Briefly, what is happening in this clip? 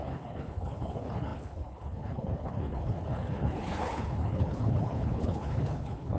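A vehicle driving along a road, with steady engine and road rumble that swells and dips.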